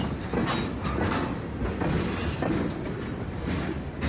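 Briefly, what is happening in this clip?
Freight cars (covered hoppers and tank cars) rolling past over the grade crossing, with a steady rumble and irregular wheel clacks and bangs over the rail joints and crossing.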